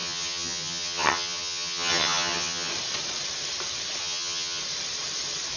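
Steady sizzling of steaks frying in a pan, with one sharp knock of a kitchen knife on a wooden cutting board about half a second in.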